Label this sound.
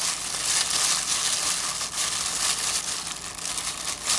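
plastic glove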